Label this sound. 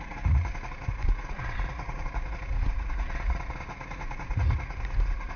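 snowmobile engine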